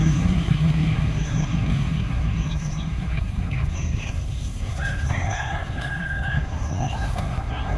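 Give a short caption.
Rural yard ambience.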